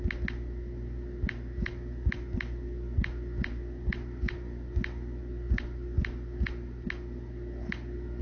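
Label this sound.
clicking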